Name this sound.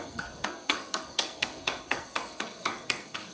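dough patting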